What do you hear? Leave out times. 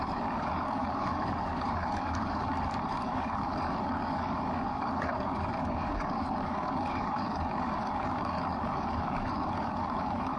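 Steady rushing wind noise with a low rumble on the microphone of a camera carried by a running runner.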